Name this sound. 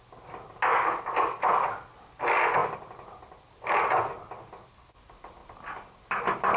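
hand tool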